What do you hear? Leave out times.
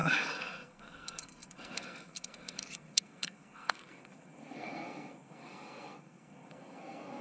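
A rock climber's heavy, rhythmic breathing under effort.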